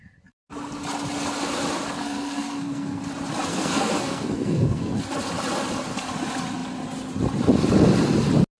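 Small waves breaking and washing up on a sandy lakeshore, with wind buffeting the microphone, loudest near the end. A steady low hum runs underneath for most of it.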